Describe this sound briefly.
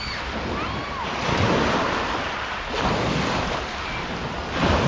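Sea waves washing onto a pebbly beach, swelling and falling several times.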